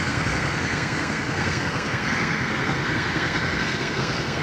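Steady low hum and rumble of a running engine, with an even background noise and no change in level.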